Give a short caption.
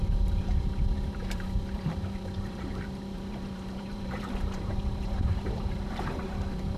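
A fishing boat's engine runs steadily, a constant hum made of several even tones, under uneven low rumbling.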